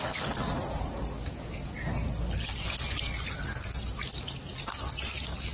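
Water trickling faintly from a small plastic mug over hands rinsing pieces of cut rohu fish, with scattered drips and small splashes.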